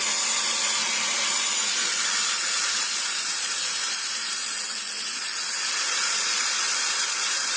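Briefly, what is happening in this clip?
Small handheld angle grinder running steadily, its disc grinding a small metal part: a constant motor hum under a high grinding hiss.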